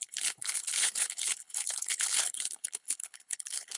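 Shiny foil trading-card pack wrapper (1997 Playoff 1st & 10 football) being torn open and crinkled by hand: a dense run of crackles, loudest a little over two seconds in, thinning out near the end.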